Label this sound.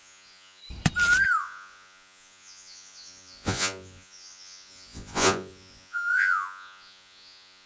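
tractor engine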